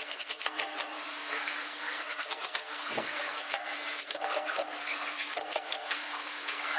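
Cordless impact driver driving screws into softwood, running in repeated short bursts of rapid hammering clicks.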